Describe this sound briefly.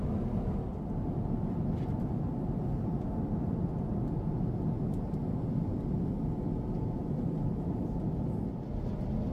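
Steady low roar of an Airbus A350-900 airliner in flight, heard inside the cabin: engine and airflow noise without a break.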